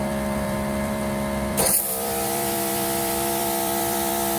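Greenworks Pro electric pressure washer running with a steady hum while held at about 2500 PSI. About two seconds in, the gun's trigger is pulled with a short sharp burst. The pump's hum then changes pitch under load, over a steady hiss of water spraying from the turbo nozzle at a little under 1000 PSI.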